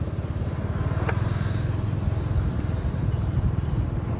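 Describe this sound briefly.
A motor vehicle's engine and road noise runs loud and low with a fast pulse.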